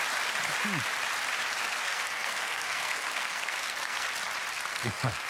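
A theatre audience applauding steadily, thinning slightly near the end.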